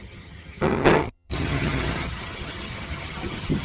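Fish roe in tomato sauce simmering and sizzling in a frying pan on a gas burner: a steady hiss, with a short loud sound about a second in and a soft thump near the end.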